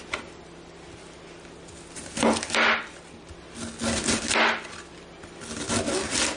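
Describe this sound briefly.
Knife chopping broccoli on a wooden cutting board.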